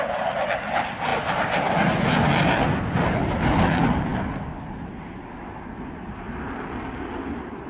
Eurofighter Typhoon Flyby 002 – Close Proximity
A recording of a flyby of a Eurofighter Typhoon – a modern jet engine fighter airplane – at an airshow in Berlin, Germany. Recorded at ILA 2022.
Aircraft, Airport, Airshow, Aviation, Engine, Eurofighter, Fighter-Jet, Flight, Flyby, Fuel, Jet, Jet-Engine, Manoeuvre, Plane, Roar, Rocket, Stunt, Typhoon, War